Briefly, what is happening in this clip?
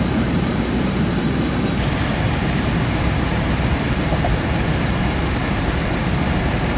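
Car cruising on a highway, heard from inside the cabin: a steady low rumble of tyres and engine.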